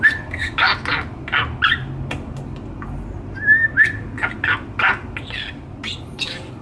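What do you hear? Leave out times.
A male budgerigar calling: loud, sharp squawks scattered throughout.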